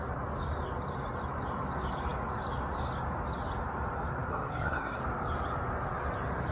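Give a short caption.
Outdoor ambience.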